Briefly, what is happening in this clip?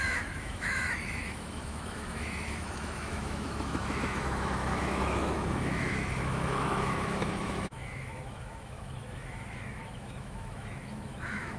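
Crows cawing.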